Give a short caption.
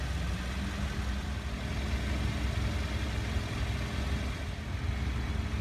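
A car running, heard from inside.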